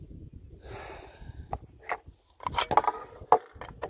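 Handling noises from a bolt-action rifle and its magazine being worked on a wooden shooting bench: a scuffle, then several sharp clicks and clacks, the loudest about three and a half seconds in, over a low rumble.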